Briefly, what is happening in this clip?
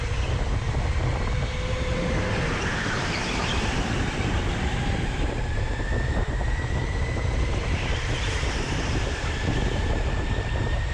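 Electric go-kart's motor whining as it races.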